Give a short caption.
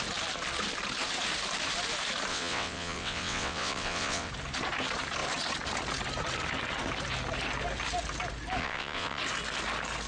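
Mountain bike descending a rough dirt trail, heard from a camera on the bike.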